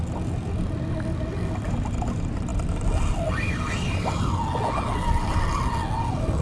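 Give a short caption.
Steady wind and water noise around a kayak on open water.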